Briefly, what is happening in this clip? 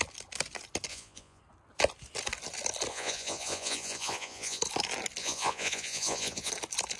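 Ice in a rubber livestock water bowl being broken with a pole.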